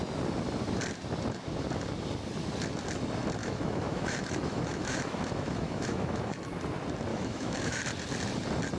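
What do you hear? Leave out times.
Wind buffeting a camera microphone on a moving vehicle, over a steady rumble of road and traffic noise.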